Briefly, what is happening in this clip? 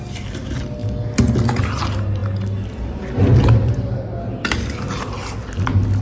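A metal spoon stirring thick, oily chicken pickle masala in a stainless-steel bowl: wet squelching with the spoon knocking against the bowl.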